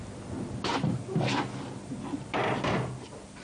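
About five separate sharp knocks and bumps, irregularly spaced, from objects and furniture being handled on a stage.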